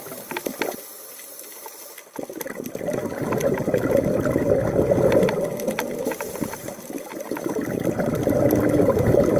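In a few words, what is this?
water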